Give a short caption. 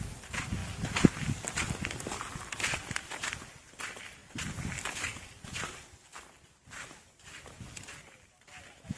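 Footsteps on loose volcanic sand and gravel, an irregular run of short crunches with low rumbling handling or wind noise.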